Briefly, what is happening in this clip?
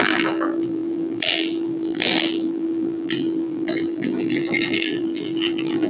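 A metal fork clinking and scraping against a dinner plate while cutting into hash brown patties, about six sharp, uneven clinks, over a steady low hum.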